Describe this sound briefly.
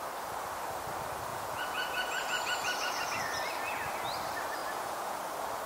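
Small songbirds singing, many short high chirps and trills over a steady background hiss.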